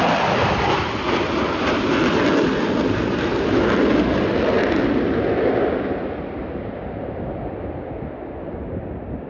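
Four-ship diamond formation of F/A-18 Super Hornet jets with loud jet engine noise. About five seconds in, the noise grows duller and fades as the jets climb away.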